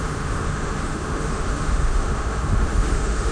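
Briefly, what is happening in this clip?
Steady road noise inside a moving car on a wet road in the rain.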